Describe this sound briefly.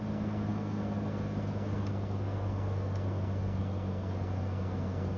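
Beechcraft Bonanza A36's six-cylinder piston engine and propeller droning steadily at reduced power, heard inside the cockpit during the landing rollout.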